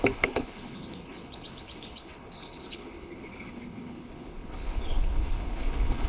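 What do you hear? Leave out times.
Knife whittling green wood: irregular short scraping and cutting strokes as a blade shaves the wooden reel body.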